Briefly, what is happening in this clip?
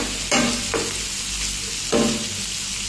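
Metal spoon scraping and knocking against the pan as a kachki fish chorchori is stirred, over a steady frying sizzle.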